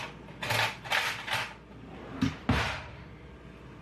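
Kitchen handling noises: a few short scraping, rustling bursts in the first second and a half, then two sharp knocks close together about two and a half seconds in.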